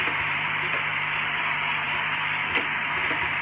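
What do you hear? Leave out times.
Vibratory cap-sorting bowl feeder of a capping machine running: a steady low buzz under a dense rattle of dropper caps, with scattered sharper clicks.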